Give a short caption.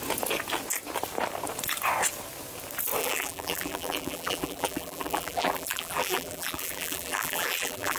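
Close-miked eating of a crisp fried, seed-coated sandwich.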